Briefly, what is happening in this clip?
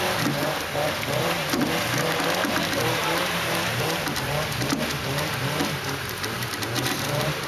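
Off-road 4x4 engine revving up and falling back again and again as it is driven hard through mud, over a steady hiss.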